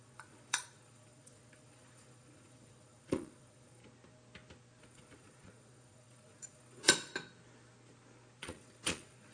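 A metal spoon clinking and scraping against a glass measuring cup as thick melted candy melts are scooped out, with scattered sharp clinks and knocks, the loudest about three seconds in and again about six and a half seconds in, and a few more close together near the end. A faint steady hum lies underneath.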